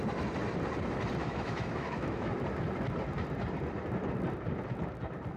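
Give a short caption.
Merchant Navy class steam locomotive Canadian Pacific running past with a passenger train.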